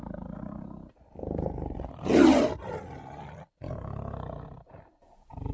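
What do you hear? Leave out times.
Tiger roaring and growling in a string of separate calls, each starting and stopping abruptly.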